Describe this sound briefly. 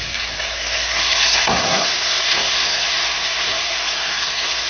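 Food sizzling in a frying pan on the stove.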